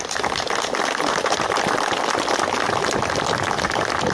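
Audience applauding: many hands clapping in a dense, steady patter that starts just as the speech ends.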